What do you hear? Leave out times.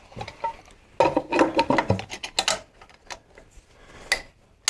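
Intermittent clicks, clinks and rustling from handling engine parts on a Grasshopper 321D mower.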